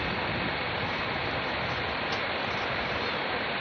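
Steady, even rushing noise from the live race feed, typical of wind and engine noise picked up by the camera motorbike riding alongside a racing cyclist.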